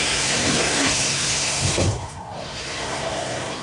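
Tap running cold water into a measuring jug. It is shut off with a knock about two seconds in.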